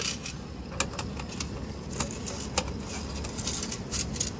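Coin change clinking a few separate times, over a steady low rumble.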